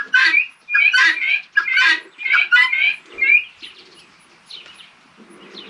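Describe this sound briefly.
Poultry in a pen calling.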